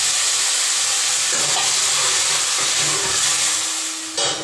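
Chopped tomatoes sizzling and hissing in hot oil in a steel kadhai just after a little water is added, with a steel ladle stirring. The hiss dies down near the end, where a single sharp knock is the loudest sound.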